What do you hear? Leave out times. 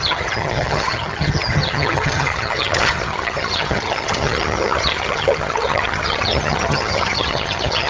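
Shallow spring creek running over a gravel bed: a steady babble of flowing water, with a few short clicks and knocks.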